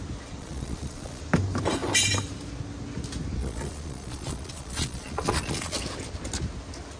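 Scattered clinks and knocks of metal tools and parts during brake work. One ringing metallic clink comes about one and a half seconds in, and single knocks follow near the middle and near the end.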